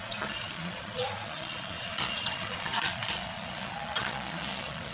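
A few scattered light, sharp clicks and taps, about five in all, over a faint steady background hum.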